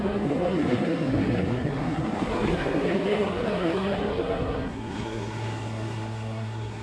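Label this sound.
ocean waves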